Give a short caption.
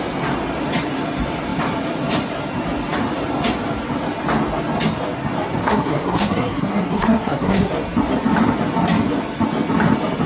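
An HP Latex cutter and an HP Latex 315 printer running together.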